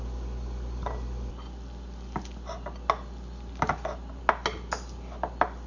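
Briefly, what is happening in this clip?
Food-prep handling sounds over a steady low hum.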